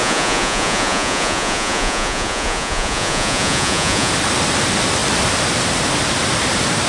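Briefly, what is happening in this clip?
Steady rushing of whitewater pouring over a river waterfall and through rapids.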